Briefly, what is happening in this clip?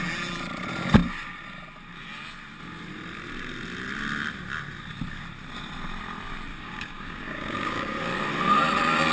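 Onboard sound of a motocross bike's engine revving up and down repeatedly as it is ridden round a dirt track.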